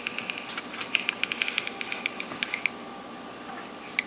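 Fingertips pressing and rubbing across a screen protector on an iPhone 15 Pro Max to stick it down: a rapid run of small squeaks and ticks for about three seconds, then one more tick near the end.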